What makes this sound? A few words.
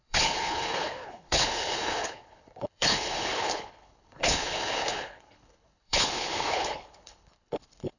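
revolver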